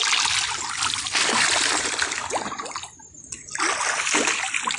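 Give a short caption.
Shallow water splashing and sloshing in uneven bursts as people wade and haul a seine net through it.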